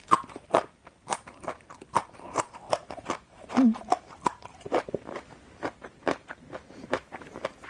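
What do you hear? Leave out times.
Close-up crunching of a raw yardlong bean being bitten and chewed, many sharp crisp crunches in quick succession.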